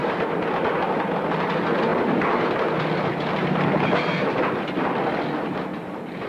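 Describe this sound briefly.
Steady, loud rattling and rumbling of coal-handling machinery: a loaded dump truck, a clamshell grab bucket unloading barges, and conveyors moving coal.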